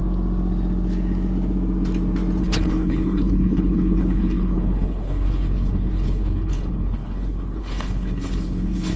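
Excavator's diesel engine running steadily under load, dipping briefly about five seconds in and again a little before the end, with scattered knocks, most of them near the end.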